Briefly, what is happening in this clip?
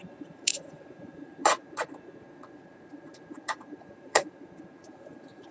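Small screwdriver clicking and scraping against the screws of a PowerBook G4's metal bottom case as they are undone: about eight scattered sharp clicks.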